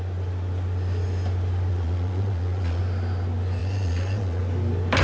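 A steady low hum, with a single sharp knock near the end.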